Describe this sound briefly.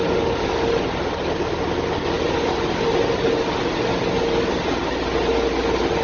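São Paulo Metro Line 1 train standing at the platform with a steady electrical hum.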